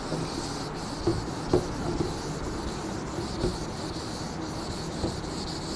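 Whiteboard eraser rubbing across the board, wiping off marker writing, with a few light knocks against the board.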